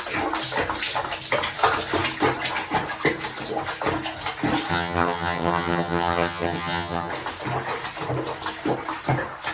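Water sloshing and splashing in a basin of soapy water as a cat moves in it, a dense run of small irregular splashes.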